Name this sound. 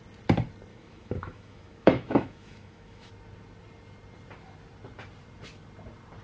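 plastic jug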